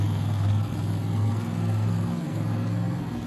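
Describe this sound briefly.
Monster truck's big engine running at low speed, its pitch rising and falling as the throttle is worked.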